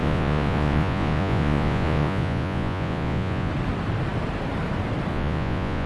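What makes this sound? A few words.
running tap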